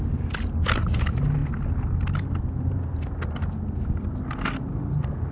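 Steady low rumble of wind on the microphone on an open boat, with scattered light clicks and a few sharper ticks and splashes.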